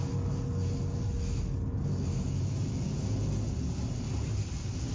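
Game-fishing boat's engines running steadily under a low rumble of wash and water around the stern.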